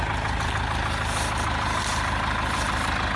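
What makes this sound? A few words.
diesel engine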